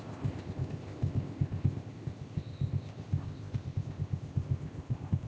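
A small engine running close by, a low, rapid chugging of several beats a second.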